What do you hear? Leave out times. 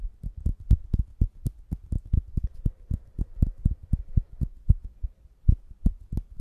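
Hand sounds.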